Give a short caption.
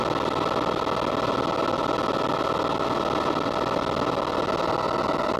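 Helicopter in cruising flight heard from inside the cabin: the steady, unbroken noise of the rotor and turbine engine, with a few steady whining tones running through it.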